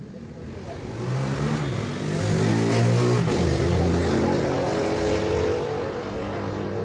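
A vehicle engine revving: its pitch and loudness climb for about two seconds, drop abruptly a little after three seconds in, and it then runs on more steadily, slowly fading.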